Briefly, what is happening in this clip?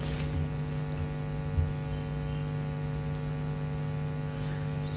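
Steady electrical mains hum from the sound system.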